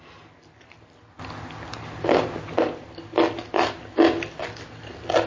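Close-miked chewing of crunchy food, loud crisp crunches about twice a second, starting about one and a half seconds in.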